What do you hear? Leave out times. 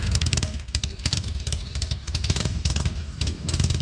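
1960 Harley-Davidson Panhead V-twin engine running as the bike pulls away and rides off, its note easing off briefly a few times.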